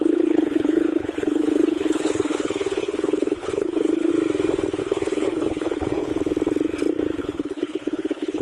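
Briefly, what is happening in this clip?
Motorcycle engine running steadily while riding, its note swelling slightly a few times.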